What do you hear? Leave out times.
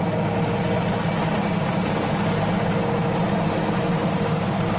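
Hovering rescue helicopter's rotor and engines running steadily and loudly overhead during a winch hoist, with no letup.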